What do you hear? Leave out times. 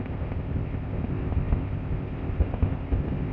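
Harley-Davidson Shovelhead V-twin motorcycle under way, its engine and exhaust running steadily as a deep rumble, mixed with wind noise on the handlebar-mounted microphone.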